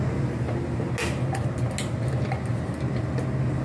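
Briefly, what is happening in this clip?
Indoor room tone: a steady low hum with a handful of short sharp clicks.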